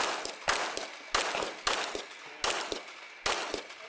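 Six pistol shots from an Open-division race pistol fired on a USPSA stage, spaced roughly 0.6 to 0.8 seconds apart. Each shot echoes briefly.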